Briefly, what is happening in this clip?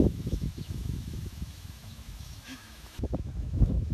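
Wind buffeting the microphone in irregular low gusts.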